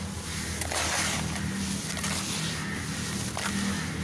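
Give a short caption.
Hands squeezing and mashing wet, crumbled charcoal paste in water.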